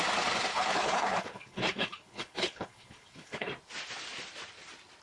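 Hand jab saw rasping through a plaster moulding for about a second and a half, then several sharp knocks as the cut pieces and the saw are set down on the wooden work table.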